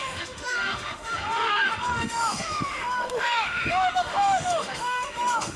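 Several voices shouting and calling out at once, footballers on the pitch and spectators, in overlapping calls with no clear words.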